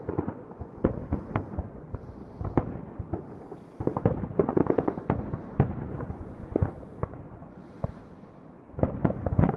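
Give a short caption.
Aerial fireworks shells bursting.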